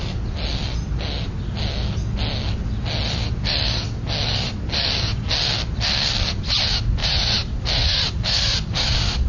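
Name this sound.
crow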